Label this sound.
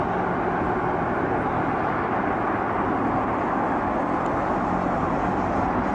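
traffic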